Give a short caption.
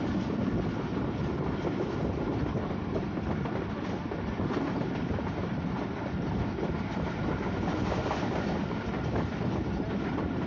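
Hazira Express passenger train running at speed, heard from inside a coach by the window: a steady rumble of wheels on the track with scattered clicks from the rail joints.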